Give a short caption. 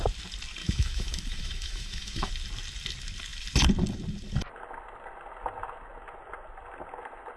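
Water sloshing and gurgling around a freediver's action camera.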